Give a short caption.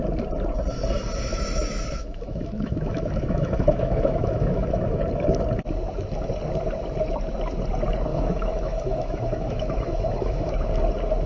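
Scuba diver breathing through a regulator underwater, with three bursts of bubbly exhaled air over a steady underwater rush.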